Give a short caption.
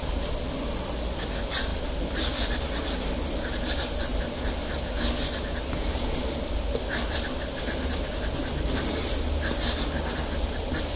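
Fine steel nib of a Lamy Studio LX fountain pen faintly scratching across paper while writing cursive, in many short strokes.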